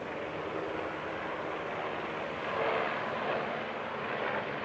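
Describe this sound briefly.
Three helicopters flying over together: a steady drone of rotors and engines.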